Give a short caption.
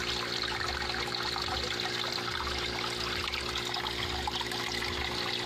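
Water running and trickling steadily into a goldfish pond, with a steady low hum underneath.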